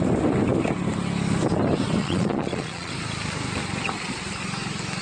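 Motorcycle engine running as it is ridden along, a steady low hum that drops in level about two and a half seconds in.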